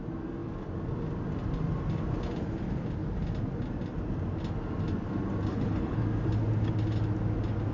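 In-cabin sound of a Subaru WRX's turbocharged flat-four engine pulling under light throttle over tyre and road rumble. The drone grows gradually louder, with a deeper engine note coming in about five and a half seconds in as the car gathers speed.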